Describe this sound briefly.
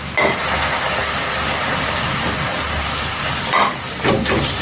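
Onions, tomato, garlic and ginger sizzling in hot oil in a metal wok, a steady frying hiss.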